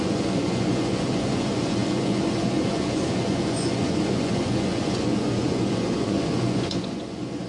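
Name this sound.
machine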